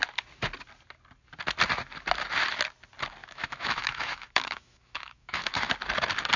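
Handful of plastic push pins being shaken, rattling in repeated bursts of quick clicks with short pauses between them.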